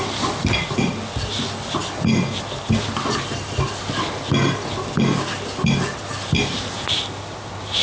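Cutlery and dishes knocking and clinking: about a dozen irregular knocks, roughly two a second, with softer scraping near the end, as varenyky are made with a sauerkraut filling.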